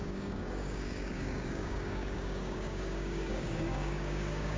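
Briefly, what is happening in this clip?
Off-road vehicle engine running steadily while being driven over sand dunes, its pitch shifting slightly as the throttle changes, over a heavy low rumble.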